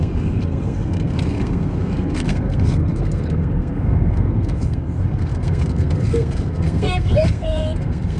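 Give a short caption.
Steady road and engine noise inside a Chevrolet car's cabin while driving at highway speed, with faint voices now and then.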